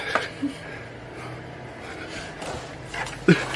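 Cardboard box rustling and knocking as a cat pushes into it, with a short sharp sound about three seconds in.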